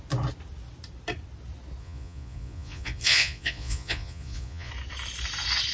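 A fresh lime being squeezed by hand over a glass of crushed ice. There are a few light clicks of handling and a sharp knock about three seconds in, then a soft, steady squeezing noise as the juice comes out, starting about five seconds in.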